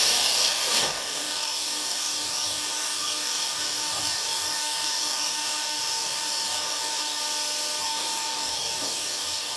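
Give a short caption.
Plasma cutter cutting through the steel welds of a backhoe bracket: a loud, steady hiss of the arc and cutting air.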